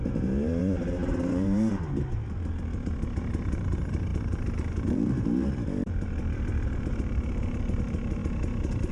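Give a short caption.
Off-road motorcycle engine revving, its pitch climbing and falling again several times as the throttle is opened and closed.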